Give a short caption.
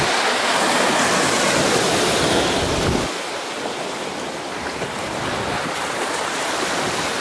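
Sea waves washing in, swelling and easing, with wind buffeting the microphone.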